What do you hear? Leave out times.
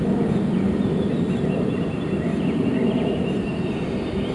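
Birds calling here and there over a steady low outdoor rumble.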